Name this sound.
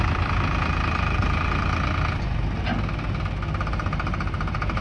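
backhoe loader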